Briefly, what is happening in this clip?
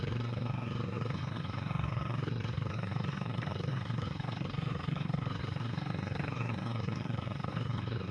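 Engine of a motorised outrigger fishing boat running steadily while the boat is under way.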